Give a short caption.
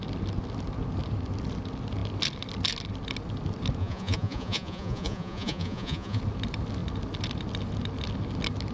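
Bicycle rolling along a paved trail.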